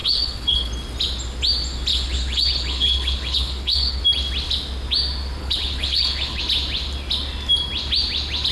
水上, Puli Township, Nantou County - Birds singing
Birds singing, Next to the woods